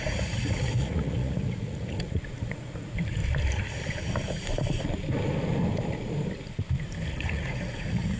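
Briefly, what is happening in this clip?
Underwater sound through a camera housing.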